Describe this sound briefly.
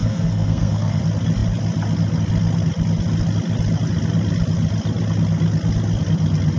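2004 Donzi 22 Classic's V8 sterndrive engine running steadily at low speed.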